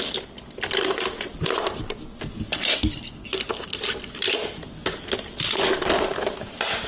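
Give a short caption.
Diecast toy cars clicking and clattering against the hard plastic of a car-carrier case as they are slotted into its compartments, with knocks and rattles of the case and its clear plastic cover being handled. Irregular small knocks throughout, none held for long.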